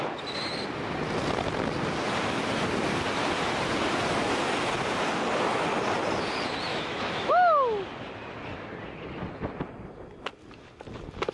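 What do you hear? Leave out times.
Air rushing over the microphone of a skydiver's camera as a ram-air parachute swoops in to land.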